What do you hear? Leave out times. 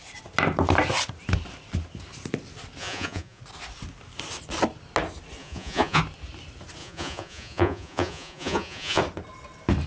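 Baking sounds at a wooden kitchen table.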